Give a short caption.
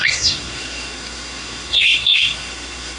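Brown thrasher singing: a long string of short, varied, whistled and chirping phrases, each separated by brief pauses.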